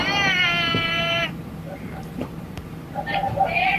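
A long meow-like call, held about a second and a half and falling slightly in pitch, then a shorter one near the end.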